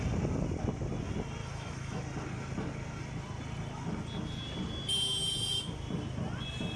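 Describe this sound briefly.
Busy street traffic heard from a moving scooter.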